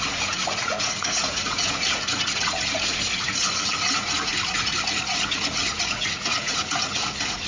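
Wire whisk stirring sugar and water in a metal saucepan: a rapid, continuous scraping and clinking of the wires against the pot that cuts off at the very end.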